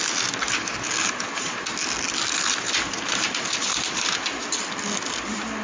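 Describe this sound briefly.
Scissors snipping through a glossy magazine page along a drawn outline, many small cuts in a row, with the paper crinkling and rustling as it is turned.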